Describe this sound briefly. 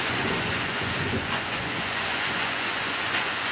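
Heavy rain falling steadily, a dense even hiss of drops on hard surfaces.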